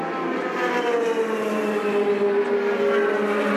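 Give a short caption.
IndyCar's 2.2-litre twin-turbo V6 at racing speed.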